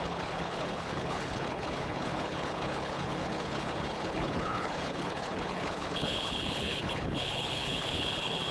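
Small 50cc motorcycle engine running steadily at speed under heavy wind noise on the microphone. From about two-thirds of the way in, a shrill steady high tone sounds, breaks off briefly, then continues to the end.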